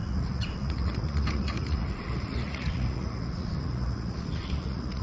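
Spinning reel being slowly cranked, giving faint scattered clicks, over a low steady rumble of wind on the microphone and a thin steady high tone.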